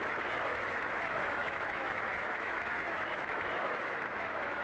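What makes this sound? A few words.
applause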